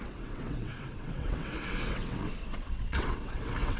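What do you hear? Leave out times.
Mountain bike riding on a dirt and gravel trail, heard from the rider's GoPro: a steady rumble of wind on the microphone and tyres rolling over the ground, broken by sharp knocks and rattles of the bike over bumps several times.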